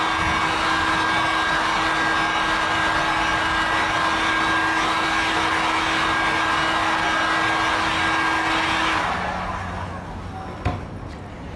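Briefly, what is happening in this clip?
Handheld electric heat gun blowing steadily with a fan hum, force-drying freshly applied clear-coat touch-up paint.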